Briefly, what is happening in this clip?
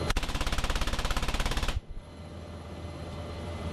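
NH90 helicopter's turbine and rotor noise heard from inside the open cabin door.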